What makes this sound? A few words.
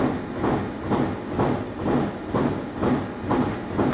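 press machine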